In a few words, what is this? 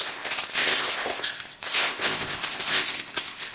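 chip bag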